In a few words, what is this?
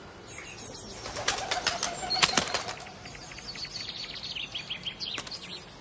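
bird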